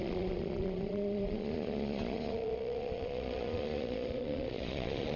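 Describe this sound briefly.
Car heard from inside the cabin while lapping a race track.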